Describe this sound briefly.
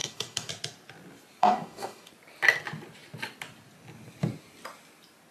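Plastic measuring jug, cap and SodaStream bottle handled on a wooden table: a quick run of about ten light clicks.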